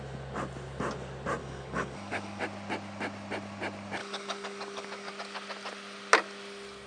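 A person panting in rhythm, about two to three breaths a second. One sharp click about six seconds in.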